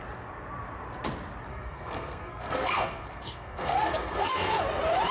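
Electric drive motor of a scale RC rock crawler whining up and down in short throttle bursts, four rising-and-falling whines in the second half. A few sharp clicks and knocks come from the truck on the rock course.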